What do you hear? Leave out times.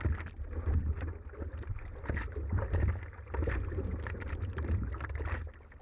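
Surfboard paddling: hands stroking the water and seawater sloshing and splashing against the board, heard close on a water-level microphone with a heavy low rumble of wind and water.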